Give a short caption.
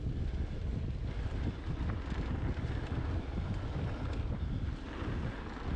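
Wind buffeting the microphone of a handlebar- or helmet-mounted camera on a mountain bike ridden along a dirt singletrack, a steady low rumble mixed with tyre noise and small rattles of the bike over bumps.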